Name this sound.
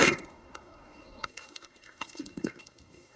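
mess kit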